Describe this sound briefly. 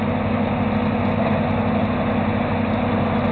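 John Deere 2256 combine harvester running steadily while it cuts soybeans, its engine and threshing machinery growing slowly louder as it comes closer.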